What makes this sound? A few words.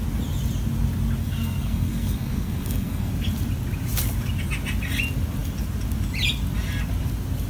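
bird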